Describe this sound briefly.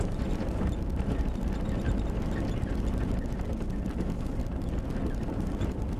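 Cab noise of a two-wheel-drive Nissan Titan pickup with its 5.6-litre V8.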